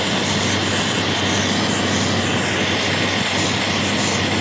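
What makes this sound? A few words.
torch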